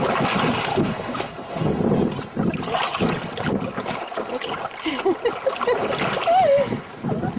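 Irregular splashing and sloshing of water at a boat's side as a dolphin surfaces against the hull and is touched by hand.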